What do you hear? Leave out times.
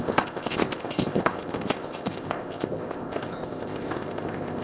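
Hoofbeats of ridden cavalry horses moving at pace over grassy ground.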